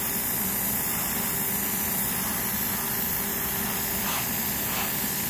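Airbrush spraying grey surfacer onto plastic model parts: a steady hiss of air and paint.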